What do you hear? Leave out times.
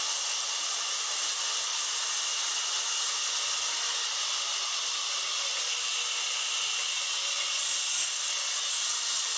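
A sawmill saw cutting through a thick wooden slab that is being fed by hand. It makes a steady, loud hiss, with a few faint ticks and knocks in the later part.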